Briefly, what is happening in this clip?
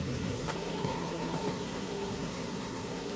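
Jeep Wrangler JK engine being raised from idle.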